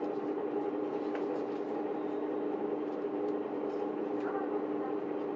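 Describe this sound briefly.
Diesel engines of a JR Shikoku 2700 series limited express railcar.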